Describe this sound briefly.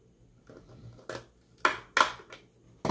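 Stitching being pulled and cut out of a Power Acoustik BAMF 15 subwoofer's cone and surround by hand and with a hobby knife: irregular sharp snaps, rasps and small tearing sounds, about a dozen.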